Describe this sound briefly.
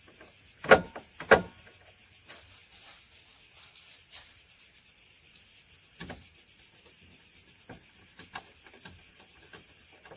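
Steady high-pitched chirring of insects, with scattered clicks and knocks from tools and parts being handled at the front of a car.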